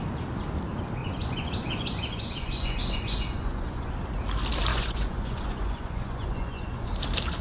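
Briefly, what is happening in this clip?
Steady rush of a shallow creek's flowing water.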